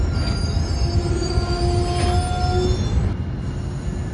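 Train wheels squealing against the rails as a train moves through, several thin steady tones coming and going over a continuous low rumble, starting about a second in.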